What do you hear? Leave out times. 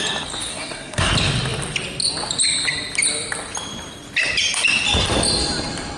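Table tennis ball clicking off bats and table during a rally, ringing in a large sports hall, with voices and play from other tables around it.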